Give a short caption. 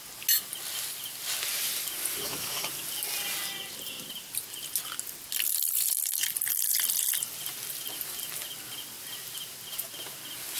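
A cricket chirping steadily in a fast pulsed trill.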